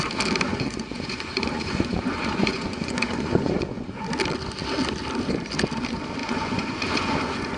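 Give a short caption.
Dog sled running over a packed snow trail: a steady scraping from the runners on snow, with many small knocks and rattles from the sled, and wind on the microphone.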